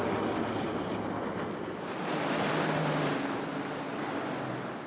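Rigid inflatable boat running fast over the sea: a rush of water and spray from the hull and wake, with wind, over a faint steady engine hum. It swells about two seconds in and fades toward the end.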